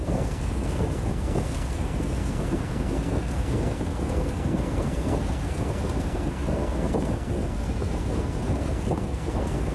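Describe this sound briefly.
Bus engine and road noise heard from inside the driver's cab, loud and steady.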